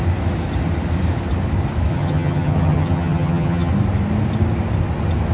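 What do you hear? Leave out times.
Freight train of covered hopper cars rolling past, a steady low rumble of wheels on rail.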